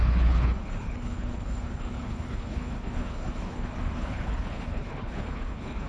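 City street traffic: a deep heavy-vehicle engine rumble that stops abruptly about half a second in, followed by quieter, steady traffic noise.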